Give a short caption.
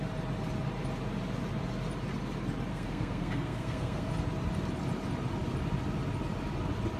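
Massey Ferguson 5610 tractor's diesel engine running steadily under load, heard from inside the cab while it pulls a John Deere 468 round baler through hay. A steady whine sits over the engine, with a few faint ticks.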